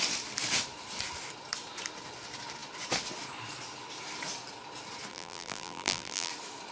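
Plastic bubble wrap crinkling and rustling as it is pulled aside, then a cardboard mouse pad box being handled, with a few sharp knocks and scrapes, the loudest about three seconds in and about six seconds in.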